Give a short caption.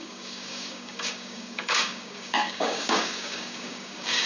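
Hands handling wiring and metal parts at a compressor fridge's cooling unit.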